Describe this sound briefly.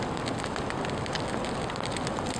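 Wood campfire crackling with scattered sharp pops under skewered meat.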